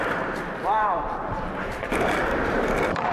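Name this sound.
skateboard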